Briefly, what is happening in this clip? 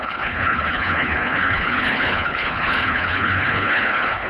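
Off-road 4x4's engine running as it is driven along a rough dirt track, heard from inside the cab, its pitch slowly rising and falling with the throttle. A steady noise of tyres and rattling over the dirt sits on top of it.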